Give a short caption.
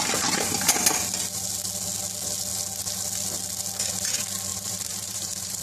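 Chicken tikka biryani sizzling in a hot pan while a metal spatula stirs and tosses it, with frequent scraping clicks of the spatula on the pan.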